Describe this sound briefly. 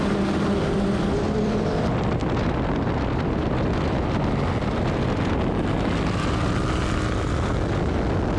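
Off-road sand car engine running hard under way.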